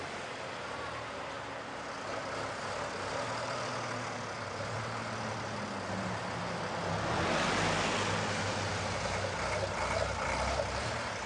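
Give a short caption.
Engines of classic tractors running as several of them drive past one after another, the engine note rising and falling as each goes by.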